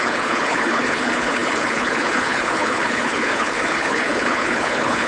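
Steady rushing of running water, an even hiss with no separate knocks standing out above it.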